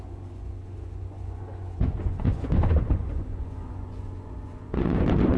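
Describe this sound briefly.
Aerial fireworks shells going off.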